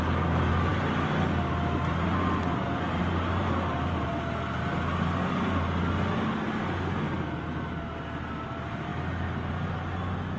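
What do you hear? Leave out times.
Case IH Optum 300 tractor's six-cylinder diesel engine running hard under heavy load as it drags a loaded silage trailer through deep mud.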